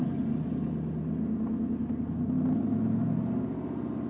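1999 Ford F-150 pickup's engine running steadily.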